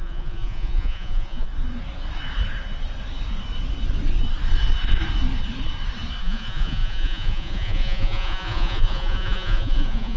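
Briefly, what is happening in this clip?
IAI Gulfstream G150 business jet taxiing, its twin Honeywell TFE731 turbofans running steadily at taxi power with a high whine over a low rumble.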